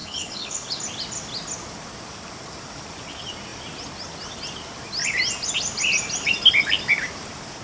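Red-whiskered bulbul singing: quick, bright whistled phrases in two bursts, one at the start and a louder, busier one from about four and a half seconds in, with softer notes between.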